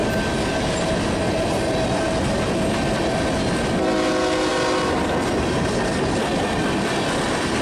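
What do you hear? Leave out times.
Coal train's hopper cars rolling past close by: a steady rumble and clatter of steel wheels on rail with a steady ringing note.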